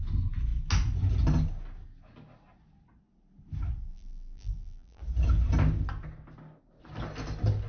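Handling noise of a scuba BCD being moved and turned over on a wooden table: thumps on the tabletop, rustling of nylon straps and clicks of buckles and metal D-rings, coming in irregular bursts with a quiet spell about two and a half seconds in.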